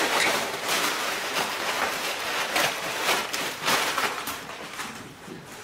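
Black plastic bags crinkling and rustling as they are picked up and handled, in irregular crackles that die away near the end.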